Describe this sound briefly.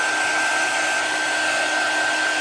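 Handheld craft heat tool (embossing heat gun) running steadily, an even blowing whir with a steady high whine, drying wet chalk paste.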